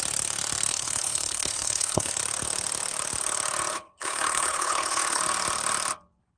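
Cordless impact wrench hammering a coil spring compressor's threaded shaft down through a deep socket and extension, compressing the rear coil spring. It runs for about four seconds, stops briefly, then runs for about two more seconds before cutting off.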